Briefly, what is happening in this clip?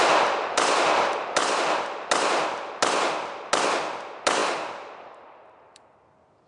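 Beretta 80X Cheetah .380 ACP pistol.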